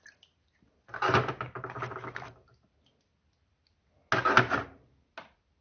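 Water sloshing and splashing in a plastic bowl as a hand swishes stones around to wash them, in two bursts, one a little over half a second in and one near the end.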